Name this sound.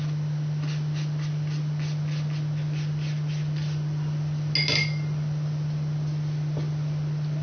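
painting gear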